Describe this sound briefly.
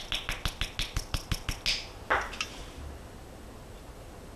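A rapid, even run of light clicks, slowly fading, as dried parsley is worked out of a small container over the pasta.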